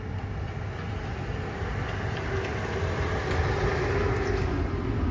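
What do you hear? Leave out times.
A road vehicle passing on the street.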